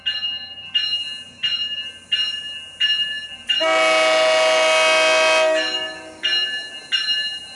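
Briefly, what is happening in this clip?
Tri-Rail BL36PH diesel locomotive arriving at a station platform.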